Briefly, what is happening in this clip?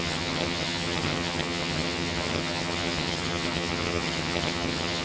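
Water rushing down waterfalls and rapids over rock: a steady, unchanging rush with no single splashes standing out.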